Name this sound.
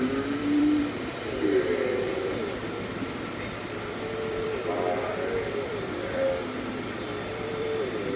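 audio loop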